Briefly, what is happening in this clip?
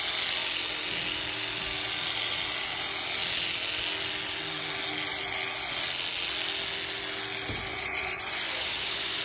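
Electric shearing handpiece running with a steady buzz as its comb and cutter clip through llama fleece.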